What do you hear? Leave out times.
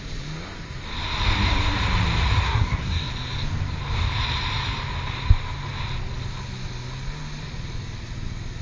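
Kawasaki stand-up jet ski's engine running at speed, its pitch rising and falling with the throttle, over rushing spray and wind.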